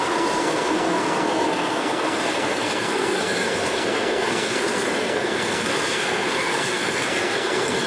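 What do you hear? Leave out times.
EP2K DC electric locomotive and its passenger carriages passing at speed.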